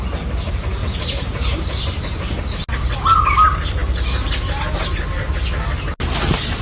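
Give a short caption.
Outdoor village ambience: small birds chirping again and again.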